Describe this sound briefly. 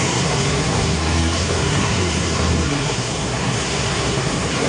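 Mercedes-Benz O345K articulated bus's OM447hLA horizontal six-cylinder turbo diesel running with a blown exhaust.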